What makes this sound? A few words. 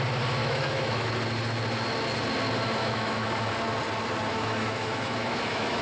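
freight train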